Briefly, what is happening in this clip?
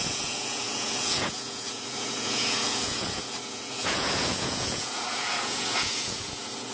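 Compressed-air blow gun with a long bent nozzle hissing in blasts into the rusted-out cab corner, blowing out loose rust and debris.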